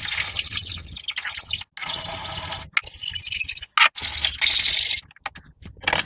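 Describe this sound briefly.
Hand files rasping on a rough iron casting, taking off casting flash and surface imperfections.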